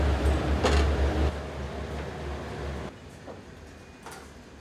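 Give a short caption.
Gas burner of a commercial kitchen range running under an aluminium pan.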